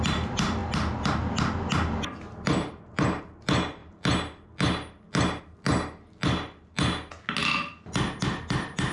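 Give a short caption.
Hand hammer striking a red-hot bar of bloomery phosphorus iron on an anvil.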